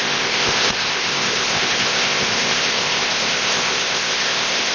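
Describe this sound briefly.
Torrential thunderstorm rain pouring steadily onto flooded paving.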